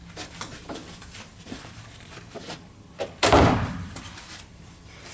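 Hotel room door swinging shut with one heavy thud about three seconds in, latching the room locked. A few faint clicks and taps come before it.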